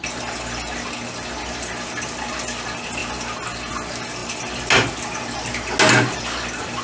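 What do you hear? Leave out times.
Aquarium water trickling steadily.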